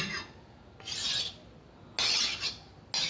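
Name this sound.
cutlery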